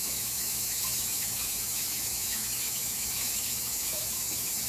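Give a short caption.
Kitchen faucet running while hands are rinsed under it.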